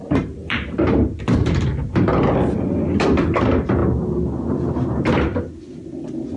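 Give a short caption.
Pool balls clacking off the cue ball and dropping into the pockets of a bar-style pool table, with long rumbles as they roll through the table's ball-return channel.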